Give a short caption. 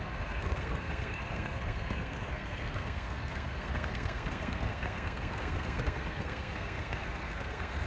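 Steady road noise of a car driving along: a deep tyre rumble with rushing wind.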